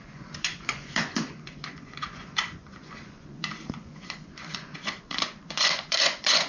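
Short clicks and scrapes of gun parts being handled while a Remington 870 pump shotgun is put back together, as the magazine tube's end cap is screwed on. The clicks come thicker and louder over the last second or so.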